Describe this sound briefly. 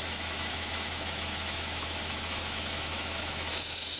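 Benchtop metal lathe spinning a four-jaw chuck: a few light clicks.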